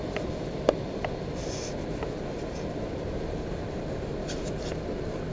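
Inside a moving suburban electric train: a steady low rumble with a handful of sharp ticks, the sharpest about half a second in, and two brief faint hisses.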